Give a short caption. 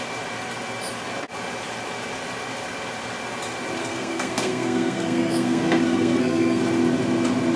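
A steady mechanical hum with a few faint clicks.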